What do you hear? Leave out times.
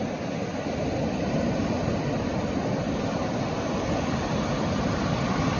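Ocean surf breaking and washing up a sandy beach.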